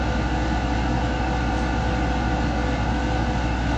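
Steady indoor room tone: a low electrical-sounding hum with faint even hiss, unchanging throughout.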